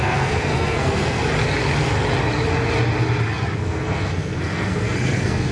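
A field of IMCA Modified dirt-track race cars racing around the oval, their V8 engines running loud and steady together with no letup.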